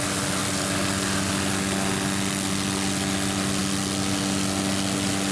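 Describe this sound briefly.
Police helicopter's engine and rotor running steadily: a continuous loud hum with several held tones that stay even throughout.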